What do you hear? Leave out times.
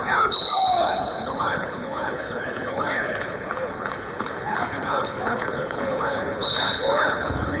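Wrestling shoes squeaking on the mat as two wrestlers scramble on their feet, over a babble of voices in a large gym.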